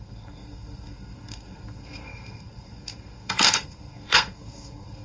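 Handling noise as headphones and their cable are picked up and moved on a table: faint room tone, then a quick pair of sharp clicks about three and a half seconds in and one sharper click about a second later.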